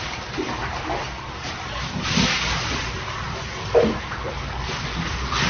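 Hot spring water scooped from the bath with a plastic basin and poured out, splashing in three surges: at the start, about halfway, and near the end.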